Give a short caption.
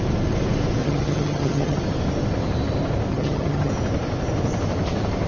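Helicopter hovering overhead.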